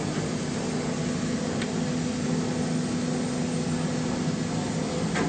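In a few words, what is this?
machinery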